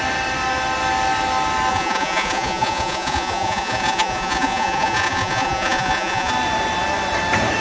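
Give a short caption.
Steady machine whine with several fixed tones over a rushing noise, from the hydraulic power running an Airbus A320's landing gear swing test.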